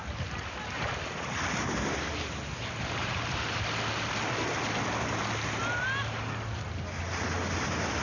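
Small waves washing onto a sandy shore, with wind on the microphone; one wash swells loudest about a second in.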